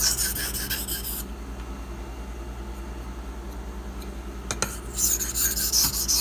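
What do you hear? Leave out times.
Bark River Bravo EDC's 154CM steel blade being stroked back and forth across a whetstone.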